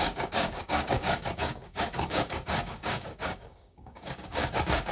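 A carrot being grated on a round metal grater: quick, even rasping strokes, several a second, with a brief pause a little over halfway through before the strokes start again.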